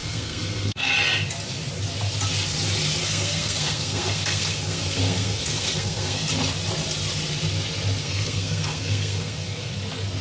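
Mutton curry sizzling in a cooking pot while being stirred, the metal ladle scraping and clicking against the pot, over a steady low hum.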